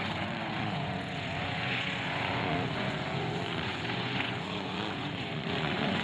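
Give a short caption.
Several demolition derby cars' engines revving at once, their pitch rising and falling continuously as the cars ram and spin in the dirt.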